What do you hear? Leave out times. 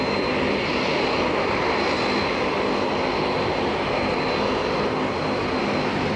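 Floatplane's propeller engine running loud and steady as the plane skims across the water.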